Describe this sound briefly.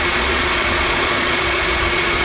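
Steady, loud hiss of a self-serve car wash's high-pressure spray wand.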